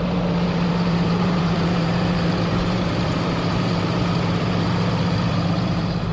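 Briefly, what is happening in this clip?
Diesel engine of a 2018 International 4300 box truck idling steadily.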